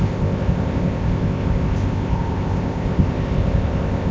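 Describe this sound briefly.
Steady low rumble of a ship's engines, with a drone of several steady pitched tones.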